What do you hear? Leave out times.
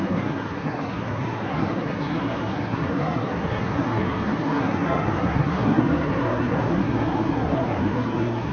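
Single-engine propeller light plane.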